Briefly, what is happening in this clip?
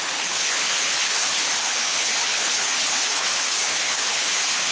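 Glacier meltwater inside an ice cave: a steady, even rush of running and dripping water with no breaks.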